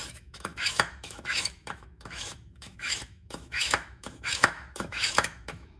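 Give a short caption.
A kitchen knife is pulled again and again through the fine ceramic slot of a KitchenIQ Edge Grip 2-stage knife sharpener.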